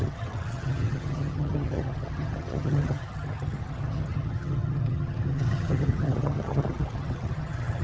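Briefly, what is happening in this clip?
Wind buffeting the phone's microphone by the river, with a low steady hum underneath that swells and fades.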